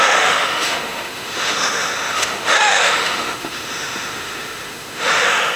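A man's heavy breathing from the effort of trudging through deep snow: four hard breaths, the third the loudest.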